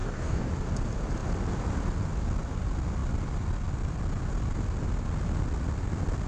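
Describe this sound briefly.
Honda CBR500R parallel-twin engine running at a steady cruising speed, mixed with wind rushing over the microphone: an even, unbroken drone with no revving or gear changes.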